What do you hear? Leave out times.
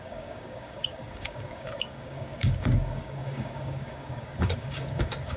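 Hands handling an opened Xiaomi Redmi Note 10S: scattered small clicks and taps of its plastic frame and parts against the repair mat.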